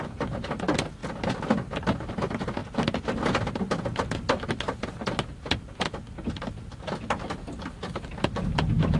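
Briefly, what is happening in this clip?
Raindrops pattering on a car's roof and windshield, heard from inside the car as an irregular stream of small taps.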